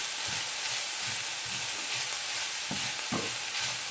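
Spinach, onions and mushrooms sizzling steadily in a frying pan over low heat while a wooden spoon stirs them, with soft scrapes and light knocks of the spoon against the pan. The spinach has just gone in and is starting to wilt.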